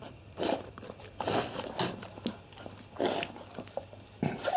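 Alaskan malamute licking and mouthing a dead duck: a string of short, irregular wet licks and mouth smacks, roughly one every half second to second.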